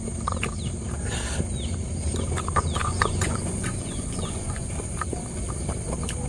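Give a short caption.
A person chewing cooked bamboo shoots close to the microphone.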